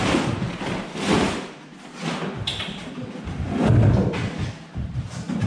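A dog and its handler moving about on a wooden floor: scuffing steps and a few knocks, with a louder thud about three and a half seconds in.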